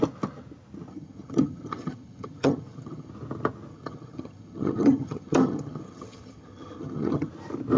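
Scattered light metallic clicks and knocks of an accelerator pedal arm and its throttle cable linkage being handled and pushed by hand, as the pedal's position on its splined shaft is checked for full throttle travel.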